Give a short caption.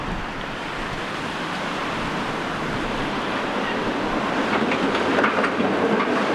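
Streetcars running on street track.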